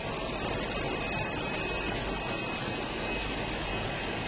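DTH-320 multilayer label laminating machine running: a steady even rushing mechanical noise with a faint steady high whine.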